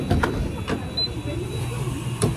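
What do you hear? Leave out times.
Footsteps on concrete at a gas pump.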